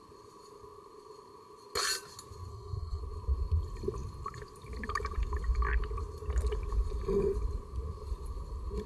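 Rob Allen 120 speargun fired underwater: a single sharp crack about one and a half seconds in, followed by low rumbling water and handling noise.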